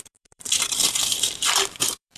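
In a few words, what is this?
foil wrapper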